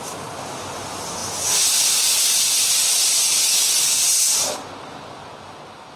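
Stovetop pressure cooker whistling: the weight on the vent lifts and lets out a loud, hissing blast of steam for about three seconds, then drops and cuts it off, the sign that the cooker has come up to full pressure. A fainter steady hiss runs before and after it.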